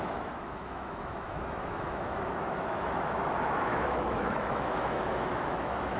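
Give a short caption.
Dual-carriageway traffic passing at speed: heavy lorries and cars going by one after another, their tyre and engine noise swelling and fading as each passes.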